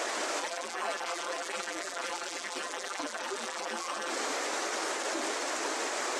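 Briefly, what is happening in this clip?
Muddy floodwater rushing in a steady torrent: a flash flood after heavy rain, pouring across open ground and around the posts of a house on stilts.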